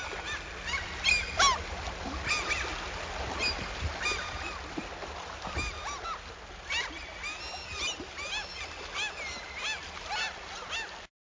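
Gulls calling: many short, overlapping, yelping calls, some rising and falling in pitch, over a low steady hum. The sound starts and cuts off abruptly.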